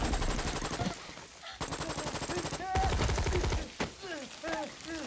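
Rapid automatic gunfire in two long bursts, the second stopping about three and a half seconds in.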